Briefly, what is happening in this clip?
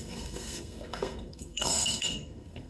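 Tableware being handled and set down on a plastic high-chair tray.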